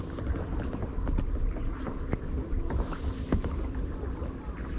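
Sea kayak paddling: the paddle dipping into calm water with small splashes and drips and water lapping at the hull. A steady low rumble of wind buffets the microphone underneath.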